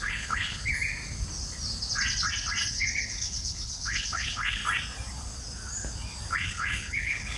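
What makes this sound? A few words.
bird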